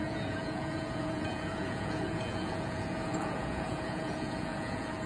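Busy casino keno-lounge background noise: a steady din with a constant mid-pitched tone running through it.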